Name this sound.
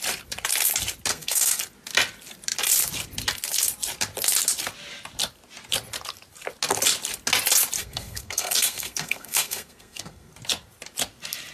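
slime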